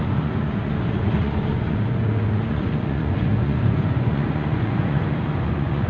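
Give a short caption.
Bus engine running steadily at highway speed with tyre and road noise, heard from inside the bus as a constant low drone.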